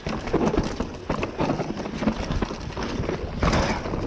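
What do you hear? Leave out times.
YT Capra enduro mountain bike ridden fast down a rough dirt forest trail, heard from the handlebars: tyres running over dirt and roots, with the bike rattling and knocking over bumps.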